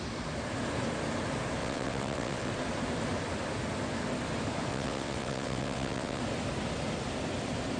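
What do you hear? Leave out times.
River water rushing over boulders in shallow rapids, a steady hiss.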